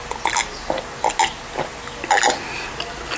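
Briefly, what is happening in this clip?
Close-miked gulping and swallowing while drinking from a glass: a series of short, irregular wet clicks.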